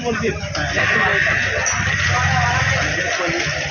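Several people's voices talking outdoors, with a louder steady hiss and hum mixed in from about one to three seconds in.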